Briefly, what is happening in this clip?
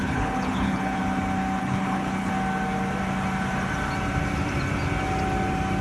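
Large mining dump truck's diesel engine running steadily as the truck drives, a constant drone with a steady hum.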